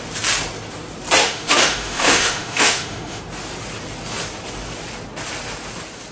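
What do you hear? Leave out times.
Clear plastic garment bag crinkling as a sweater is unwrapped from it.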